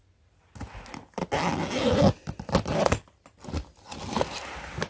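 Clear plastic backpack being handled and opened, its vinyl and contents crinkling and rustling in several irregular bursts, loudest around the middle.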